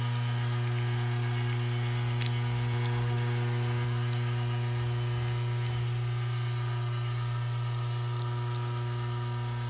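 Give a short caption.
A #12 electric meat grinder running steadily under load, its motor giving a constant hum with steady higher tones as deer trimmings feed through the auger and out the coarse grinding plate.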